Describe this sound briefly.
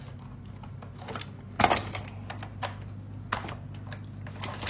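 Irregular clicks and taps of a screwdriver and plastic parts being handled while a Shark Ion RV700 robot vacuum is taken apart.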